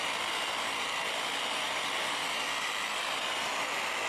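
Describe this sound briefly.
Corded electric reciprocating hand saw running steadily with its blade cutting into a tree branch. It is fed with light pressure, so it cuts very slowly.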